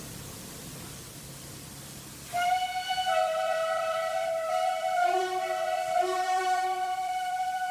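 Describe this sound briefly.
Railcar rumbling along the track.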